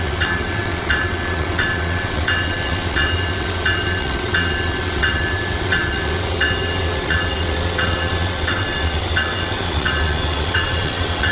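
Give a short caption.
An Amtrak Pacific Surfliner train led by a Siemens Charger diesel-electric locomotive passing close by with a steady rumble, its cars rolling past.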